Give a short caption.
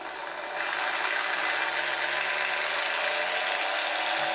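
GT Power RC engine sound simulator playing a simulated aircraft engine through inductive exciters that make the model's whole airframe act as the sound box, with the propeller not turning.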